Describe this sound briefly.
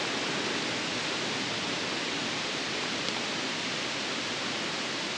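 Steady rushing of flowing water, like a mountain stream.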